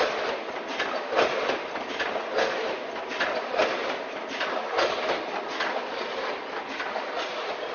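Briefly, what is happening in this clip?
A multihead combination weigher and vertical bagging machine running at about 48 bags a minute.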